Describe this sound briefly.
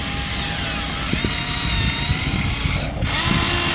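Small electric motors of a Huina 1593 RC excavator whining as the boom, arm, bucket and swing move. The whine comes in several spells that rise in pitch, hold steady and drop away.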